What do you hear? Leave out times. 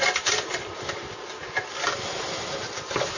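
Many irregular clicks, scrapes and small rattles of a heavily rusted steel machine-gun drum magazine being handled, its lid worked open by hand.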